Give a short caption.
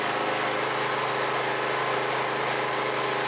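Small carburetted engine driving a DC generator, running steadily with its electrical load switched off.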